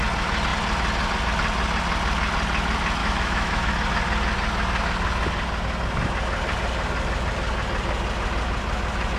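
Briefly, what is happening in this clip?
Ford 5610 tractor's 4.2-litre four-cylinder diesel idling steadily with a low, even rumble.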